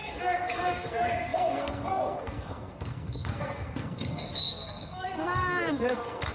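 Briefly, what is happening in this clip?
Basketball bouncing on a hardwood gym floor during play, with people's voices calling out over it in the hall.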